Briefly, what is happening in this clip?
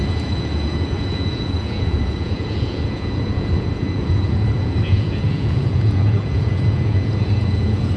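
CAF Urbos low-floor electric tram starting off from a stop and rolling past close by on street track.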